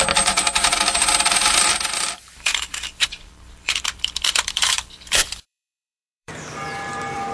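A rapid run of ringing metallic clinks for about two and a half seconds, then a scatter of single clinks and a brief silence. Faint sustained bell-like tones come in near the end.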